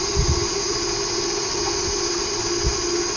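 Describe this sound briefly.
KitchenAid Artisan stand mixer running steadily at a low speed, its whisk beating egg whites in the steel bowl: a constant motor hum with a whirring hiss.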